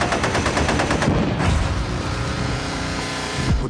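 Automatic gunfire in a rapid stream of about ten shots a second, as mixed for an action film trailer. From about one and a half seconds in, a steady held chord of tones sounds under the shots, and it all cuts off just before the end.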